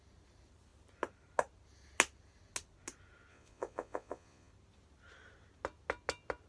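Knuckles knocking on a steel M72 combat helmet worn on the head. There are several spaced knocks, then a quick run of four, then a faster run of about six near the end, where the steel gives a brief metallic ring.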